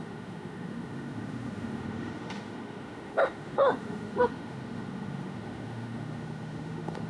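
A puppy gives three short, sharp play barks in quick succession about halfway through, over a steady low background hum.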